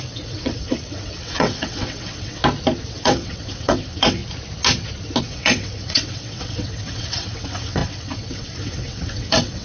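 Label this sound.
machete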